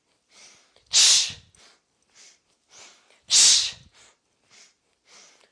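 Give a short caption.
A person doing three-part pranavayu breathing.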